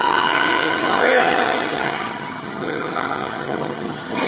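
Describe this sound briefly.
Voices and chatter echoing in a gymnasium during a basketball game, with a basketball bouncing on the court floor.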